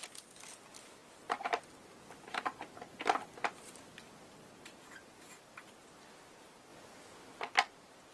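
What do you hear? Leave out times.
Small plastic screw lids being taken off watercolor paint pots and set down on a table: scattered light clicks and clacks.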